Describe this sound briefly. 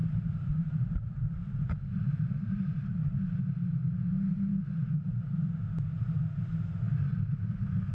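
Center-console boat running fast on open sea: the outboard motor's steady drone mixed with wind buffeting the microphone and rushing water from the hull and wake.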